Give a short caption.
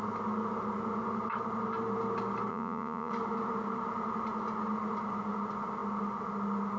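Mini Cooper S (R53) four-cylinder engine driven hard, heard from inside the cabin.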